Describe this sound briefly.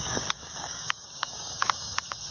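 Two Lego Technic buggy motors whining at high pitch, driving the RC snowmobile's plastic tracks through snow, with many irregular sharp clicks.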